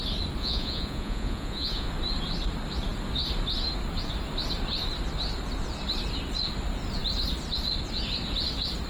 東清村, Koto island - Birds singing
Birds singing, sound of the waves